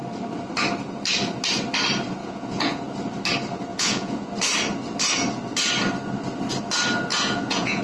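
Hand hammer striking a glowing Damascus steel billet on an anvil: a steady run of sharp blows, about two a second.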